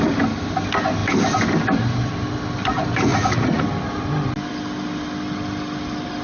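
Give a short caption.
Industrial automatic button-attaching sewing machine running its sewing cycles.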